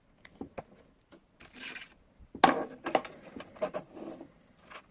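A paper CD booklet being handled and slid into a clear plastic jewel case: a short papery slide, then a run of small plastic clicks and knocks, loudest about two and a half seconds in.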